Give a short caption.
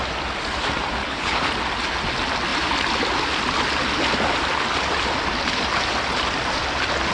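Fast river current rushing past: a steady, even hiss of flowing water.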